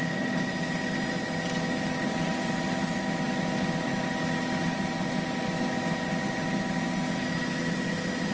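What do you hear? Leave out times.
Helicopter engine and rotor noise heard on board in flight: a loud, steady, low drone with a steady high whine over it.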